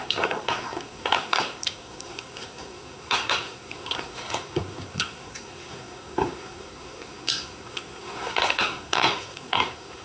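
Close-up eating sounds: chewing with wet lip smacks and mouth clicks in irregular bursts, with a fork picking at food on the plate.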